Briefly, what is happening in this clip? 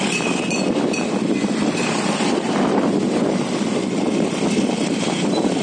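Steady road-traffic noise from a slow-moving motorcycle: its small engine running and tyre and wind noise, with the rumble of idling buses and cars close alongside.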